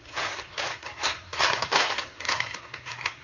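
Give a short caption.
Hands rummaging through a box of loose electrolytic capacitors: a string of irregular rustles and small clicks as the parts are sifted and shifted.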